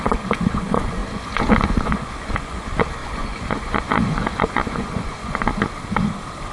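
Scattered sharp clicks and taps from handling a fly rod and reel while a hooked trout is played, coming every half second or so, over a low rumble and the faint rush of stream water.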